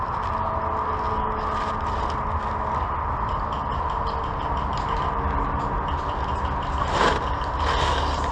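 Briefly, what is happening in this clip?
Steady outdoor background noise with a low rumble, broken by scattered short rustles and clicks.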